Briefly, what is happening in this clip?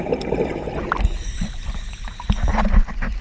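Muffled underwater rumble heard through a waterproof camera housing.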